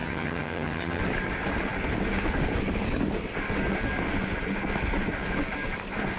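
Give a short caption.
Steady rumbling noise with wind on the microphone.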